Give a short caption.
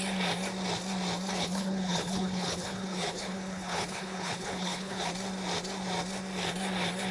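Countertop blender motor running steadily, blending a thick chili sauce.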